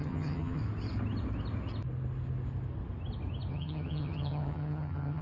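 Outdoor ambience: a steady low rumble of road traffic, with a small bird chirping in two quick runs of short chirps, about a second in and again past the middle.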